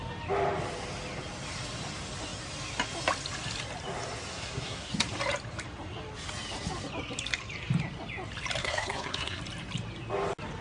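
Water splashing in a stainless steel bowl as raw shell-on shrimp are washed by hand: water poured in at the start, then swishing and sloshing with small knocks, and handfuls of shrimp lifted out dripping near the end.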